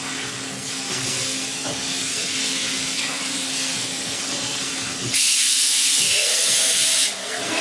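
Mazak H1250 horizontal machining center running with a steady hum. About five and a half seconds in, a loud hiss starts suddenly and cuts off about two seconds later, and a second short hiss comes near the end.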